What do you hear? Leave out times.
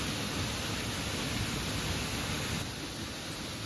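Glen Ellis Falls, a waterfall on the Ellis River, pouring into its plunge pool: a loud, steady rush of falling water.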